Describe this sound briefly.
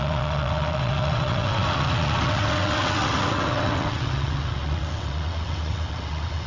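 A Class 68 diesel-electric locomotive and its coaches arriving, with a deep steady diesel engine drone.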